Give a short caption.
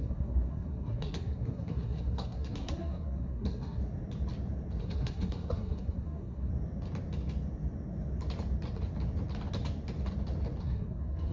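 Typing on a computer keyboard.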